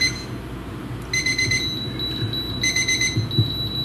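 Wireless meat thermometer's alarm beeping: short bursts of rapid high beeps repeating about every second and a half, signalling that the steak has reached its set temperature.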